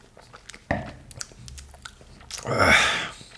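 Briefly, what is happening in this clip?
Mouth sounds of a man tasting a bitter herbal tea drink: lip-smacking and small sips.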